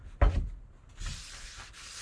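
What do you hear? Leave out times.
Cloth rag rubbing tung oil over a wooden panel. Short wiping strokes come first.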